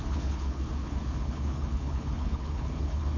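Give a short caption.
Scania N230UB OmniCity bus heard from inside the saloon while under way: its nine-litre five-cylinder diesel engine gives a deep, steady drone whose pitch shifts a few times with speed, over road noise.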